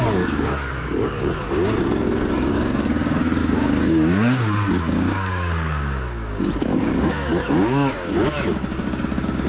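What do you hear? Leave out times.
Two-stroke enduro motorcycle engines, a KTM 150 and a Yamaha YZ 125, running at low speed over rocky ground. The revs rise and fall in short blips, with steadier stretches in between.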